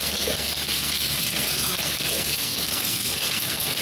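Steady hiss of water overflowing from a rooftop water tank and spattering down the wall, with a fine crackle of drops: the tank is being overfilled and the water is going to waste.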